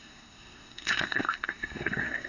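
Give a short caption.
Underwater sound of a snorkeller swimming.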